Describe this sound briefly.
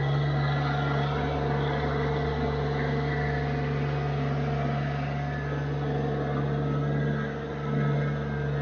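Subcompact tractor engine running steadily at working speed.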